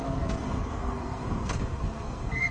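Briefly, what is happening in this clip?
Small single-cylinder four-stroke motorcycle engine, heard from the rider's helmet.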